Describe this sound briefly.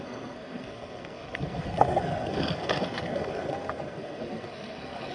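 Scuba diver breathing through a regulator underwater.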